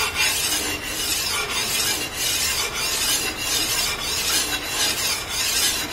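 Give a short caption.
Steel edge of a Master Kuo G-5 3XL fish cleaver being stroked across a wet 400-grit Chosera water stone in a rocking U-shaped motion: a steady, rhythmic scraping of evenly repeated strokes.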